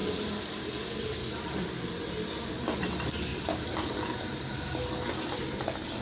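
Spicy onion-tomato masala sizzling in a cooking pot while it is stirred with a wooden spoon. A few light clicks and knocks come about two and a half to three and a half seconds in, as cauliflower florets are tipped in from a plate.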